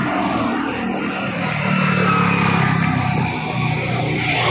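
A motor vehicle's engine and tyre noise passing on the road, swelling to its loudest about halfway through and then easing off.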